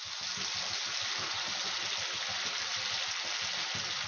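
Ginger-garlic paste frying in hot oil in a kadhai: a loud, steady sizzle with crackling that swells just as it begins.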